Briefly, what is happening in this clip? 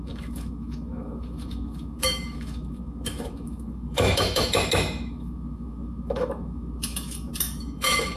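Wire potato masher mashing chickpeas in a glass bowl, clinking and knocking against the glass: a few scattered taps.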